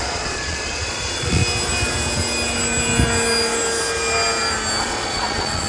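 Electric motors and propellers of two radio-controlled model seaplanes whining steadily in flight, with wind rumbling on the microphone.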